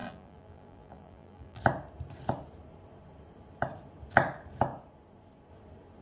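Kitchen knife chopping shallots and garlic on a wooden cutting board: about six sharp knocks of the blade on the board in uneven groups over the first five seconds, then a pause.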